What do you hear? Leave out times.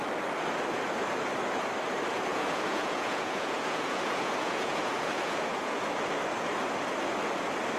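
Large waterfall crashing down onto rocks: a loud, steady rushing roar.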